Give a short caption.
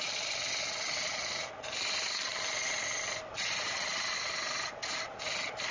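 Lathe chisel cutting a spinning redwood vase blank on a wood lathe: a continuous hissing scrape of wood being shaved, broken by many short gaps as the tool lifts off the wood. A steady hum runs under it from the lathe motor.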